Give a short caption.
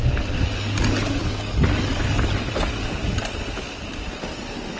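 Mountain bike riding down a dirt forest trail, heard from a GoPro action camera: tyres rolling on dirt and the bike rattling and knocking over bumps, under a low rumble of wind on the microphone.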